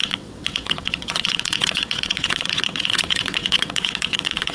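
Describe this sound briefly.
Custom mechanical keyboard, a DriftMechanics Austin with lubed Silk Olivia switches on an FR4 plate, GMK Demon Sword keycaps and screw-in stabilizers, typed on quickly and steadily.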